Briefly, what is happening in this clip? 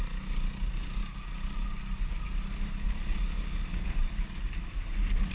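Dirt bike engine running under the rider while riding a rough dirt trail, its loudness rising and falling with the throttle, over a heavy low rumble.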